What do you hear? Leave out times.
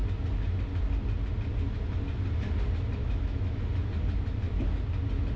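Cab interior noise of an EU07 electric locomotive running light along the track.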